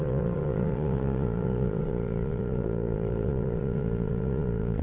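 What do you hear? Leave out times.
Motorcycle engine heard from the riding position, running at a steady cruise. Its pitch climbs a little.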